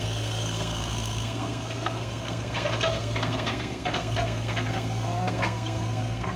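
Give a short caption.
Heavy diesel engine of a tracked excavator running steadily under load as it digs and swings sand into a truck.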